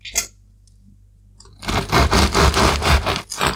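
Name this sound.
bread knife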